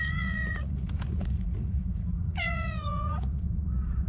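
White stray cat meowing: two clear meows, the second sliding slightly down in pitch, and a faint third call near the end, over a steady low rumble.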